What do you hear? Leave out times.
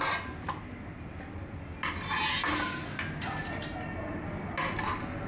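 Metal ladle clanking and scraping against stainless-steel pots and a bowl as chicken feet are scooped: about ten irregular sharp clanks, each with a short metallic ring.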